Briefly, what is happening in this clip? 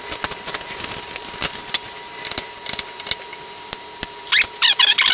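Plastic parts of a battery-operated LED puck light being handled and fitted together.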